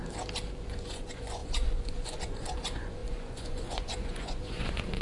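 Kitchen scissors cutting through smoked pork belly: a scattered run of short snips and clicks.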